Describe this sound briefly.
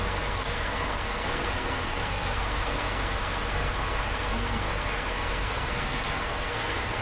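Steady low room hiss with a faint hum, broken by a handful of short computer mouse clicks, several heard as quick double clicks.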